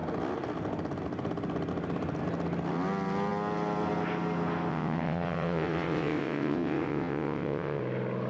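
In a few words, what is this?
propeller aircraft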